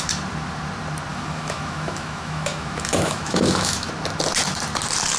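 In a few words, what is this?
foil wrapper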